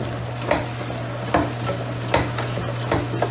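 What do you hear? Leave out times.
Hand-cranked stainless-steel meat mixer turning through ground meat.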